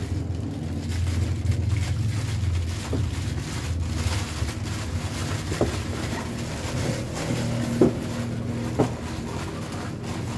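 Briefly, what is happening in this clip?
Plastic bags and packaging rustling and crinkling as drum-kit pedals and cables are wrapped and packed.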